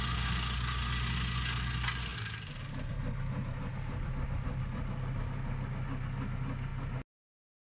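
Tractor engine running with a PTO-driven Blackstone BM 150 Hydro flail mower shredding grass. About two and a half seconds in, the sound changes to a different steady running, and it cuts off suddenly near the end.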